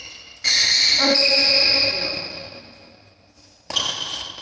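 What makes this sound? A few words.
shout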